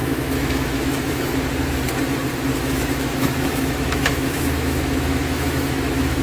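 Steady low hum of room background noise, with a few faint light clicks from the meal packaging being handled, about three and a half seconds in and again near the end.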